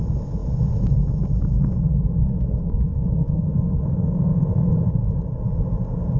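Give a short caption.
Wind buffeting the microphone of a camera riding on a fast road-bike descent: a steady, heavy low rumble.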